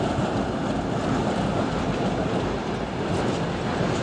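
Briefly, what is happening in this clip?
DM62 diesel locomotive hauling an SM-2 snowplough train past, its wheels clattering over the rail joints.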